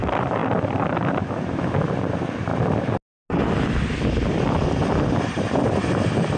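Heavy trucks going past on a highway, a steady rush of engine and tyre noise with wind on the microphone. The sound cuts out for a moment about two and a half seconds in, then the traffic noise resumes.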